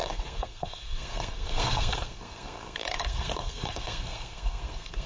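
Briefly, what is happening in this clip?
Boots plunging and crunching through deep, soft snow on a steep descent, in irregular steps. A steady low rumble runs underneath.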